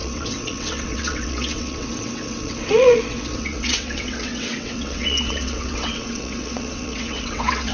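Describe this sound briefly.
Steady running water, as at a kitchen sink.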